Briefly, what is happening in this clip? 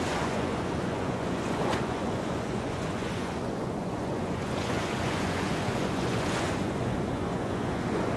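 Gentle sea waves washing onto a sandy beach.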